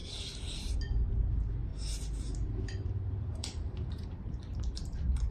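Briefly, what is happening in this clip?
Eating at the table: chopsticks clicking against a porcelain rice bowl.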